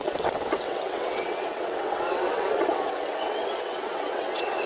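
A few small clicks and taps from a hand screwdriver working screws out of a plastic signal housing, over a steady background hum.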